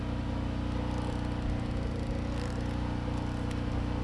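Steady low mechanical hum of a running engine, holding one even pitch throughout, with a few faint light ticks over it.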